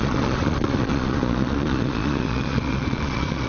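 Triumph Street Scrambler's 900 cc parallel-twin engine running steadily under load in full third gear through a bend.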